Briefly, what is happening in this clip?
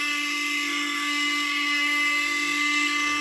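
Homemade mini drill's small DC motor.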